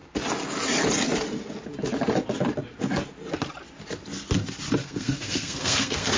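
Cellophane-wrapped cardboard hobby boxes sliding out of a cardboard shipping case and being stacked on a table: rustling and scraping, with a few light knocks as boxes set down, one about four and a half seconds in.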